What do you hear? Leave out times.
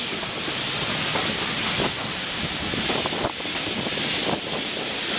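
Steam locomotive working its train away from a station, heard from an open carriage window.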